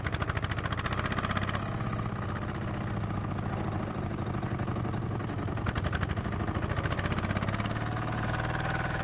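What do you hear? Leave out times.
Single-cylinder diesel engine of a two-wheel walking tractor chugging steadily under load as it drags a trailer of rice sacks through deep paddy mud.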